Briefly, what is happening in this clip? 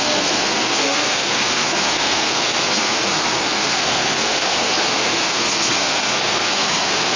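Waterfall: a steady rush of water falling in thin streams down a rock face and splashing onto the boulders below.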